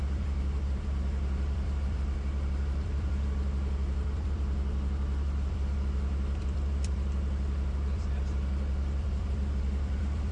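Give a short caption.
Helicopter running, a loud steady low drone from the rotor and engine with a hiss above it.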